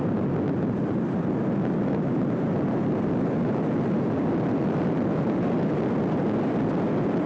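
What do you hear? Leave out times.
Steady rush of wind noise buffeting the microphone of a moving camera vehicle, with vehicle and road noise underneath; it stays even throughout.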